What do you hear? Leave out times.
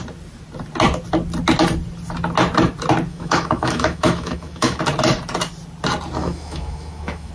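Irregular small clicks and taps of a precision screwdriver being worked on the bottom-panel screws of a Dell G16 laptop.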